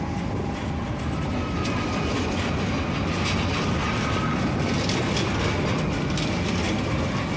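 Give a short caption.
Alstom Citadis trams passing close by on the tracks on both sides.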